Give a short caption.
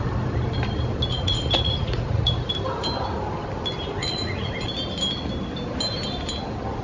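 Glass wind chimes tinkling faintly and irregularly.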